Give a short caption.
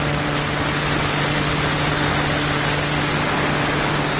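Radio-controlled model airplane's motor and propeller running at a steady pitch, heard close from a camera on board, over a loud rushing noise.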